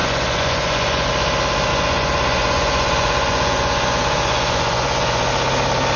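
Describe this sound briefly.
CNC vertical turning lathe running steadily with a hum and a machine whine.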